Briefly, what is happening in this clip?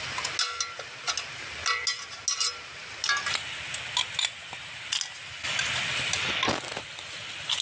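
Irregular clinks and taps of a knife and snail shells against a metal tin as giant African land snails are cracked and cleaned by hand.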